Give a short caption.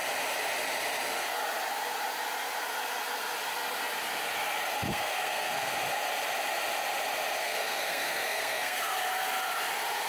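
Ovente hand-held hair dryer running steadily, a continuous rush of blown air, its tone shifting slightly a few times.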